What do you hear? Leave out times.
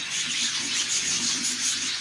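Budgerigars chirping and squeaking without pause in high, thin calls.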